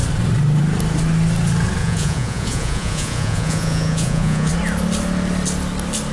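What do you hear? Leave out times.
Motor vehicle engine rumble, slowly fading away.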